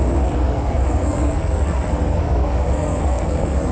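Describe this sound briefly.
Outdoor ambience: a steady low rumble underneath.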